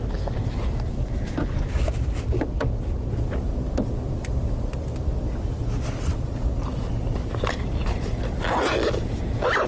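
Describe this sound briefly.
Gear being handled: scattered light clicks and rustles.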